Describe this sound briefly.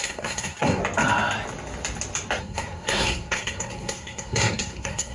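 A string of irregular light clicks and taps, like small hard objects being handled and set down.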